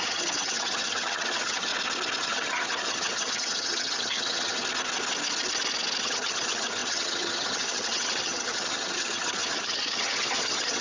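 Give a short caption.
Hand sanding block with 180-grit paper worked over cured body filler on a car panel, a fast, steady rasping with no separate strokes, as the filler is knocked down and shaped.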